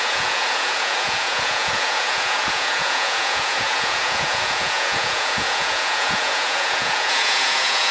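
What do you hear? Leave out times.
Handheld electric hair dryer blowing steadily as it dries a dog's coat, with irregular low thumps under the rush of air.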